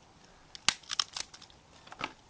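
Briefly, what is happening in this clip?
Hard dry ration crackers being broken and crunched.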